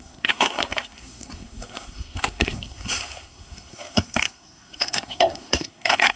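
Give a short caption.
Irregular clicks, knocks and short crackling scrapes, with a faint steady hum underneath.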